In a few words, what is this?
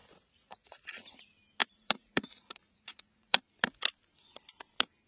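metal probe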